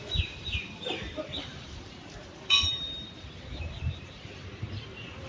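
Bird calls: a quick run of four short, falling chirps in the first second and a half, and a few fainter chirps later. About three seconds in comes a single short metallic clink that rings on briefly.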